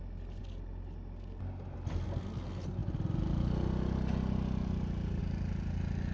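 An engine running steadily, with a few knocks about one and a half seconds in, then growing louder from about three seconds in and holding there.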